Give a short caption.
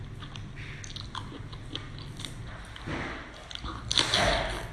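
Close-miked eating of marinated prawns: shells being peeled and the prawns chewed, in bursts of wet crackling and clicking several times, over a faint low hum.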